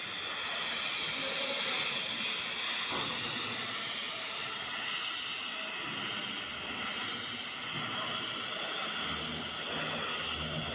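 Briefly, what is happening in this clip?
TIG welding torch arcing on a pipe joint: a steady, even hiss.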